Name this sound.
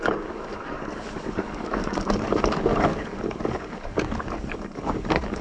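mountain bike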